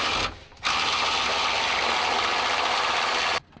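A power tool running in two bursts: a short one that stops about half a second in, then a steady run of nearly three seconds that cuts off suddenly.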